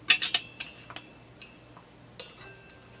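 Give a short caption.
Light metallic clinks and taps of a metal muffler plate and M6 bolts being handled and fitted against a chainsaw cylinder's exhaust port.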